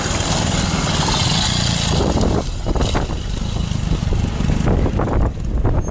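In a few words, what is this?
motorcycle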